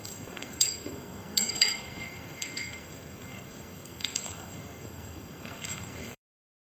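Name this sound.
room tone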